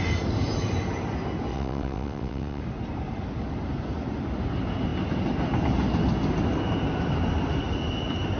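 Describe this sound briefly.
Freight train's autorack cars rolling past on a curve: a steady rumble of steel wheels on rail.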